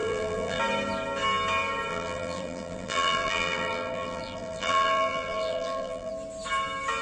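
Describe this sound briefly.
Full peal of five electrically rung church bells tuned to an A-flat major scale (A♭3, B♭3, C4, D♭4, E♭4).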